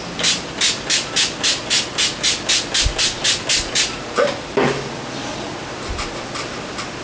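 NYX Dewy Finish Long Last setting spray pump bottle spritzed rapidly, about fifteen short misting hisses at roughly four a second. A sharp tap follows just under five seconds in.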